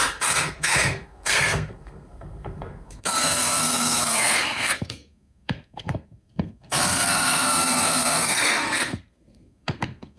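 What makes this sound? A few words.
cordless screwdriver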